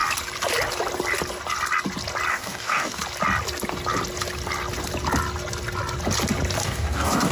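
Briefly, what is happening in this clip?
Domestic ducks quacking, with many short calls repeated throughout, over a steady low hum.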